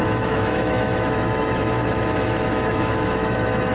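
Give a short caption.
Spray booth exhaust fan running with a steady hum.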